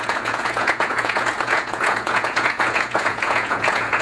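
Audience applauding, a dense crowd of hands clapping.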